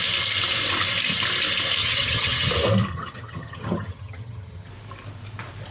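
Water running steadily from a bathroom tap into a sink, then shut off about two and a half seconds in.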